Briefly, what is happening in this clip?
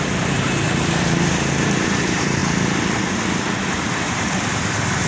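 Hino-engined coach idling close by: a steady low engine rumble under an even hiss.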